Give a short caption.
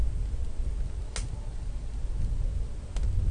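Open fire burning in a grate, crackling with a handful of sharp, irregular pops over a low steady rumble.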